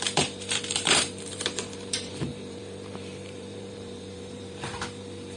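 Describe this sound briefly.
A kitchen knife cutting through a whole watermelon on a plastic cutting board.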